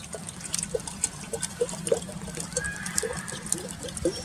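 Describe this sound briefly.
Water poured from a plastic bottle into a clay teapot, trickling and gurgling, over the crackle of a wood fire burning under the grill.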